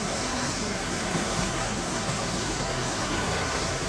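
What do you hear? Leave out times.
Kiwa Triple V21i-R vertical machining center's spindle running steadily at about 8,000 rpm. It makes an even machine whir with a few faint steady high tones.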